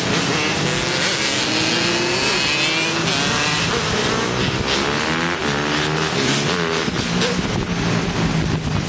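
A pack of quad ATVs and dirt bikes running and revving together, many engine notes overlapping and rising and falling in pitch.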